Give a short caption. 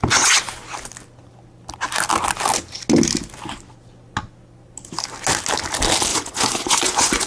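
Wrapping on a hobby box of 2021 Extended hockey cards being torn open and crinkled by hand.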